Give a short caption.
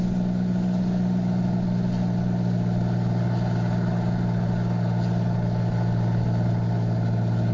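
6.7L Cummins turbo-diesel inline-six of a 2010 Ram 3500 running under towing load, its straight-piped 5-inch side-exit exhaust giving a loud, steady low drone inside the cab.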